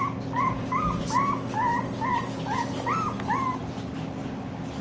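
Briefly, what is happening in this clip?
Two-week-old Siberian husky puppy whimpering.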